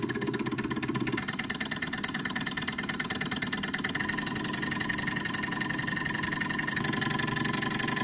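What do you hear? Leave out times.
Homemade two-syringe Stirling engine running, its glass-syringe pistons and flywheel making a fast, even mechanical clatter that grows slowly louder.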